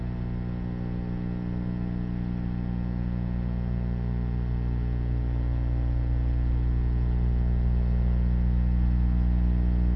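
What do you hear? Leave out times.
Steady electrical mains hum, deep and unchanging, with no other sound.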